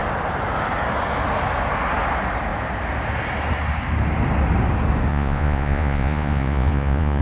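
Steady road traffic noise, a constant tyre hiss from passing cars, with a low rumble building about halfway through.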